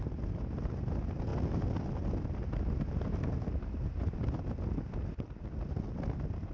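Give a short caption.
Steady wind noise buffeting the camera's microphone on a motorcycle cruising at highway speed, a dense low rumble with no breaks.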